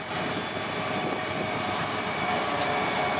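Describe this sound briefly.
EMD GMU30 diesel locomotive working hard under load as it draws near and passes.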